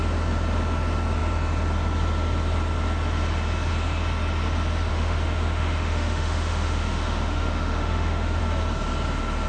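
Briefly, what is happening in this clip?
Boeing 777-200 airliner standing at the gate with its turbine running: a steady whine with a couple of held tones over a constant low rumble.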